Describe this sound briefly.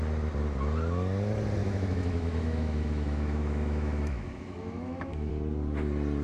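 Sportbike engine revving hard and falling back in long sweeps as the rider lifts into wheelies.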